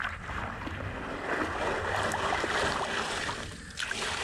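Creek water and gravel swishing in a wooden-framed mesh sifter as hands scrub the material across the screen, with small clicks of stones; loudest through the middle, with a sharper click near the end.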